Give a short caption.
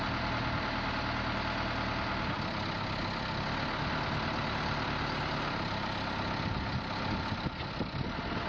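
Case 580 Super L backhoe's four-cylinder turbo diesel engine idling steadily.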